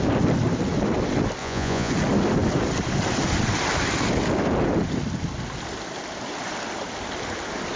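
Small waves washing and foaming over a rock platform, with wind buffeting the microphone. The wind's low rumble is heaviest at first and eases about four and a half seconds in, leaving the hiss of the water.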